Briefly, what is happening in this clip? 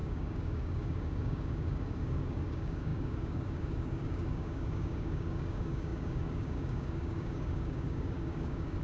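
Heavy diesel engines of a Hitachi hydraulic excavator and dump trucks running steadily. The low rumble holds at an even level, with no distinct bangs or revs standing out.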